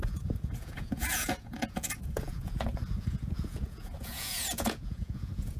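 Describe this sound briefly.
Cordless drill driving screws into drywall in several short bursts, among clicks and clatter of tools being handled, over a steady low rumble.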